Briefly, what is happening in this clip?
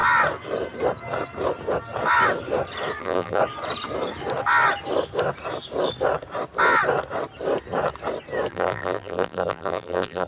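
A pen scratching on paper as it drives a plastic Spirograph wheel around a toothed ring.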